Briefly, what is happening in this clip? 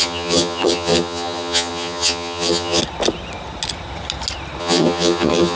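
Spring-loaded thumb inoculator clicking and tapping as sawdust mushroom spawn is plunged into holes drilled in an oak log: a quick, uneven run of sharp clicks.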